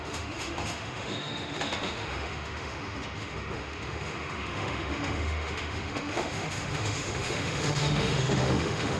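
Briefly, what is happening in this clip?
A crowded pen of domestic pigeons stirring: many wings flapping and clattering.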